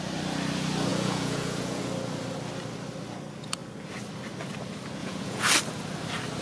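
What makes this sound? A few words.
vehicle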